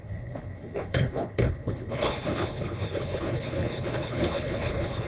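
A wine glass set down on a kitchen countertop with two clicks, then swirled by sliding its foot around in circles on the counter: a steady rubbing scrape of glass on the countertop from about two seconds in.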